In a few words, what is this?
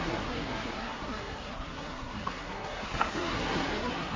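waves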